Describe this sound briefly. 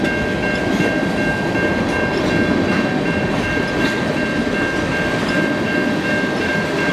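Freight train of covered hoppers and tank cars rolling past at speed: a continuous rumble and rattle of wheels and cars on the rails, with a steady high whine running above it.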